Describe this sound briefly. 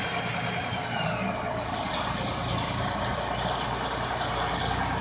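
Diesel engines of John Deere tractors running under load while one tractor is stuck in deep mud.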